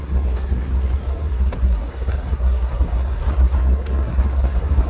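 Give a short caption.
Steady low rumble of wind on the microphone.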